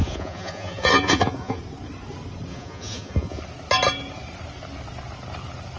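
A metal cooking pot clanking and ringing as it is knocked by a utensil: a quick cluster of knocks about a second in, and another sharp knock a little past the middle. Beneath them is the low, steady sound of the pot simmering on the burner.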